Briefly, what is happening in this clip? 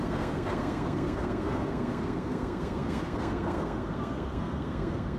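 Subway work train passing through an underground station.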